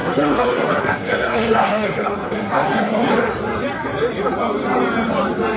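Many people talking at once, a steady hubbub of overlapping conversations with no single voice standing out.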